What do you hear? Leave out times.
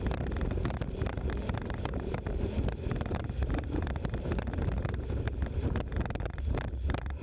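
Alfa Romeo Autodelta 2.5-litre V6 of a historic racing hydroplane running at speed, loud and steady, heard from the bow with wind and water rush over the microphone.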